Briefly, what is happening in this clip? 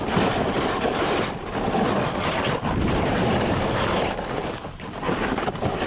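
Rushing wind on the microphone and skis hissing over snow during a fast downhill ski run.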